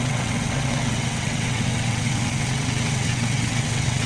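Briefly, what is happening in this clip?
The new gas engine on a LumberMate 2000 portable bandsaw sawmill idles.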